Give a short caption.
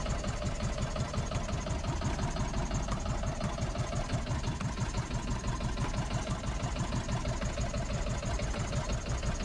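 Boat engine of a motorized outrigger bangka running steadily at low speed, a loud, close, even chugging that does not change.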